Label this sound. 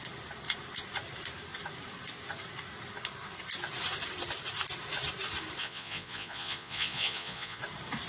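air pistol parts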